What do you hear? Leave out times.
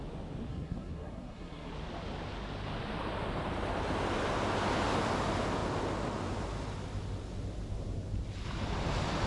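Sea waves breaking and washing up a beach, swelling and fading in slow surges, with wind rumbling on the microphone.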